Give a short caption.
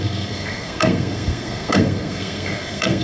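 Large mechanical clock movement ticking steadily.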